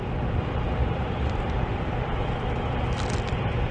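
Diesel locomotive engines idling: a steady low rumble.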